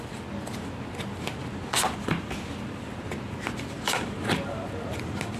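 Black Grimoire tarot cards drawn one at a time off the deck and laid on a cloth-covered table: short crisp card snaps in pairs, about two seconds apart.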